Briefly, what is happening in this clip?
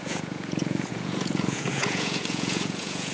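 Domestic cat purring steadily while being stroked, a continuous low, fast-pulsing rumble. A few brief knocks from handling break in.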